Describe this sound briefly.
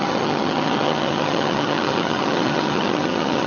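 Steady cabin noise inside a Boeing 757-200 in its climb: the jet engines running with rushing airflow, an even roar with a few held hums underneath.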